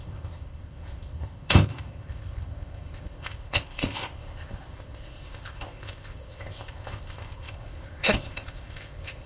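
Sharp knocks and thumps on the metal cab and steps of a JCB 3DX backhoe loader as someone climbs into and out of it, over a low steady rumble. The loudest knock comes about two seconds in, two lighter ones around four seconds, and another strong one near the end.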